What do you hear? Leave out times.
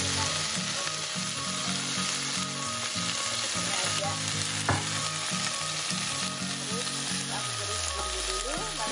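Steady sizzling of food frying in hot oil, with some stirring.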